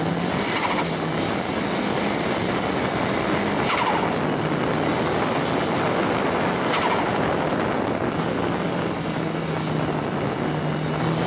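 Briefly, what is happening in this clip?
Ford Sierra RS Cosworth race car's turbocharged four-cylinder engine at racing speed, heard from inside the stripped cabin: the engine note rises and falls as the car accelerates and lifts off, over loud road and wind noise. Several short sharp bursts break in along the way.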